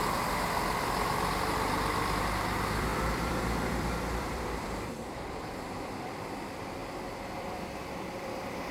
Chartres, France - Chartres station
Chartres station - Several trains make their take in and off on the adjacent platforms 2B and 6 (do not try to understand). I recorded 3 trains. First, a train incoming Chartres station, terminus. After, it's a diesel engine connecting Brou and Courtalain villages. The locomotive makes a terrible noise. Then a conventional TER train ensures the connection between Chartres and Paris-Montparnasse stations. Along the platform, lively conversations take place.
0:00 - 3:00 - The quiet waiting room of the station.
3:00 - 4:10 - The main hall of the station.
4:10 - 5:30 - Incoming train from Le Mans city.
5:28 - PAPA !!!!!
7:30 - 10:45 - Outgoing train to Courtalain village.
10:45 to the end - Outgoing train to Paris.
16:38 - AYOU !